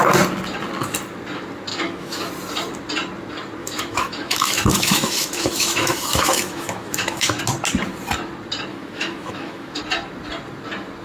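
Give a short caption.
A cardboard takeaway food box and its foil-sealed compartments being handled and opened: scattered knocks, clicks and rustles of cardboard and foil.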